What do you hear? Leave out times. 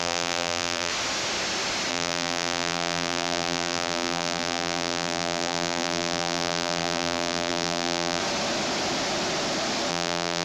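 Large electric cooling blower running steadily in front of the car on the dyno: a loud, even rush of air.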